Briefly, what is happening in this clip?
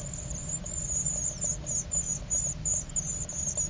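Great tit nestlings begging.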